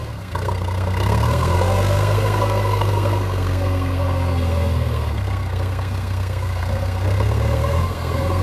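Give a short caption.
JCB backhoe loader's diesel engine running under working load, its note rising and falling several times as the front bucket scoops soil and lifts it.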